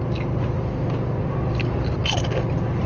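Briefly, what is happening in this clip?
A person chewing and biting into a taco, with a few short crunches and clicks, over a steady low hum.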